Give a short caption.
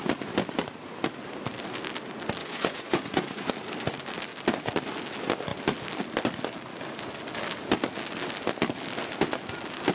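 Aerial fireworks display: shells and crackling effects bursting in rapid succession, a dense, unbroken barrage of bangs and crackles.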